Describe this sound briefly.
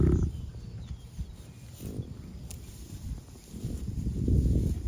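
American bison grunting.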